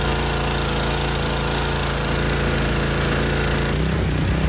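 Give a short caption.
Petrol-engine pressure washer running steadily and spraying, a constant engine tone under a loud hiss of water jet.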